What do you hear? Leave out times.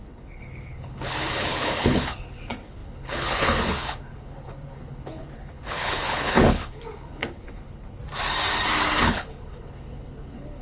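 Cordless drill with a quarter-inch bit boring holes through the floor of a plastic storage tote.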